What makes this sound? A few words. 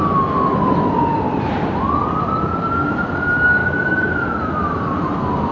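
siren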